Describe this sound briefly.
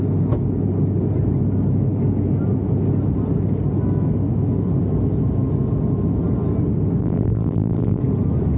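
Turboprop airliner's engines and propellers droning, heard from inside the cabin: a steady, dense low rumble with a faint high whine held at an even pitch.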